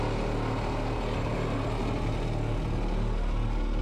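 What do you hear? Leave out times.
Kubota KX080 excavator running hard, powering a hydraulic vibratory plate tamper that vibrates a wooden trellis post down into the soil.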